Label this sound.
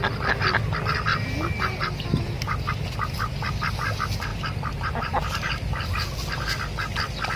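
duck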